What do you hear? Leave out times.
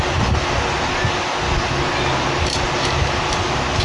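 Handling noise from a metal microphone and its chrome tripod stand being screwed together by hand.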